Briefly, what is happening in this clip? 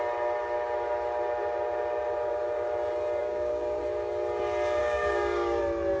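Amtrak locomotive's Nathan K5LA five-chime air horn held in one long, continuous blast as the train approaches, over the low rumble of the train.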